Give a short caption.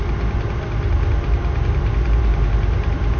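Steady low hum with faint steady tones above it, the background noise of the recording setup.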